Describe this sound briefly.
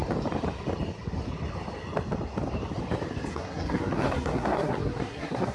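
Blue Indian Railways passenger coaches of an express train rushing past at speed: a dense rumble of wheels on rails with many sharp clattering knocks from the wheels.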